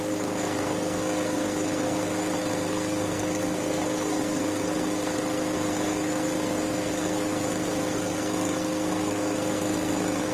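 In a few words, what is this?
lawnmower engine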